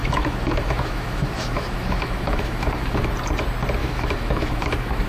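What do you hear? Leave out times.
Wooden paint stick stirring thinned varnish in a plastic tub, making a continuous run of light clicks, taps and scrapes against the tub's sides. A steady low hum runs underneath.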